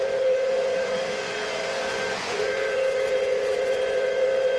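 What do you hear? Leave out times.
Whistle of a Lionel PRR S2 turbine O-gauge locomotive's sound system blowing two long blasts, several tones sounding together.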